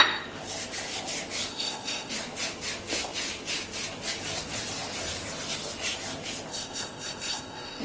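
Dried thyme rubbed briskly between the palms, a rapid, even dry rustling of about four strokes a second that stops shortly before the end. Two sharp clicks come just before the rubbing starts.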